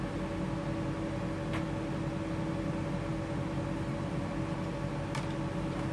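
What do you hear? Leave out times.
Small DC motor of a Milwaukee M18 wet/dry vacuum running slowly at low voltage, a steady hum with a few faint clicks. Its front bearing, or possibly a bushing, is worn, and the owner is squirting lube into it while it turns.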